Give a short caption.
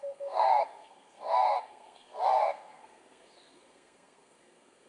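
Birds calling.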